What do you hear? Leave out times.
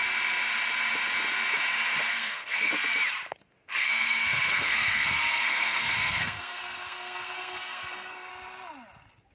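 Whine of the small electric gear motors in a Huina remote-control toy excavator, starting and stopping as the boom, arm and bucket move.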